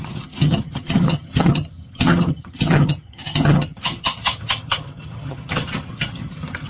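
Repeated metal-on-metal hammer blows on a steel rod, driving the worn thrust bearing out of its flange housing; sharp, irregular strikes about two a second that die away near the end.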